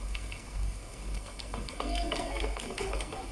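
Keystrokes on a computer keyboard, typing a command, sparse at first and then a quick run of clicks in the second half, over a low steady hum.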